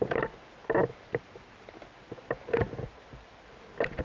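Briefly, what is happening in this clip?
Undergrowth and branches brushing and scraping against a person pushing through dense bushes, with irregular sharp cracks of twigs and footfalls.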